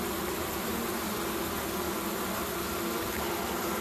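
Honeybee colony buzzing in a steady, even hum over the open top bars of a nuc hive. The colony is calm, with bees fanning to spread scent from their Nasonov glands.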